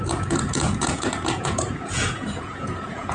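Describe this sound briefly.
Small metal blade scraping the paint off a cut LED backlight board to bare the copper pads for soldering.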